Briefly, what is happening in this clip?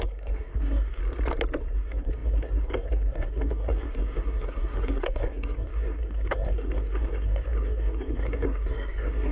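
Bicycle rolling over a rough dirt track, heard from a camera mounted on the bike: a steady low rumble with sharp clicks and rattles now and then from bumps.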